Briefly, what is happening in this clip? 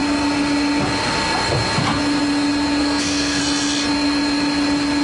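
CNC circular saw blade sharpening machine running its automatic cycle, grinding the blade tooth by tooth.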